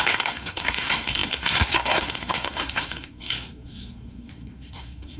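Wrapper of a Topps baseball card pack crinkling and tearing as it is opened, then the cards being slid out and handled. The crackling stops about two and a half seconds in, leaving only faint card handling.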